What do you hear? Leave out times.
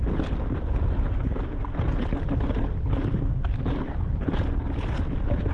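Deviate high-pivot full-suspension mountain bike ridden fast down a rocky trail: steady tyre rumble with frequent sharp rattles and knocks as the bike goes over rocks, and wind on the microphone.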